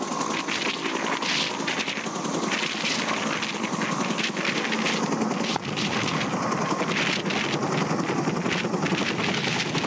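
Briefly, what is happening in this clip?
Bell UH-1 Huey helicopter taking off and climbing overhead, its two-bladed main rotor beating loudly in a fast, even chop with the engine running underneath.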